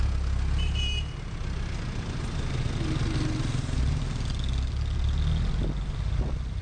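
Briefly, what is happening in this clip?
Engine of a moving vehicle running steadily with road noise, the sound mostly low.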